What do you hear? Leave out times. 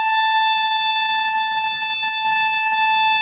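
Horn of an approaching electric locomotive hauling an Indian goods train, held as one long, steady, high-pitched note.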